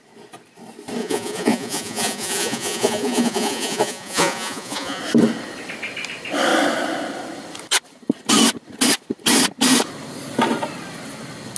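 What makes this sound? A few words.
drill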